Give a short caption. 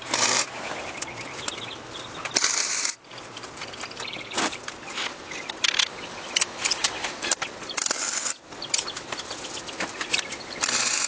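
MIG welder laying a series of short tack welds on steel timing-chain sprockets, about six brief crackling bursts of arc, with small metallic ticks and handling noise between them over a low, steady hum.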